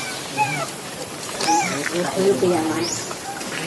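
Indistinct voices talking in the background, with a few short high squeaky calls in the first half.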